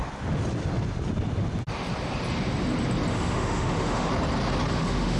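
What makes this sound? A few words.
train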